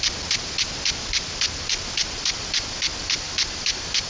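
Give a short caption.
Impact sprinkler running.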